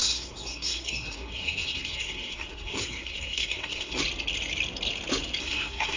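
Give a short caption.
Solo drum kit with added percussion.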